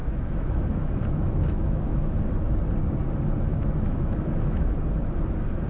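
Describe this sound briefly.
A car driving along a highway: steady engine, tyre and wind noise, heaviest in the low end.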